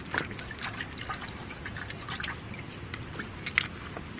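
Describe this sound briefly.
Small splashes and drips of lake water.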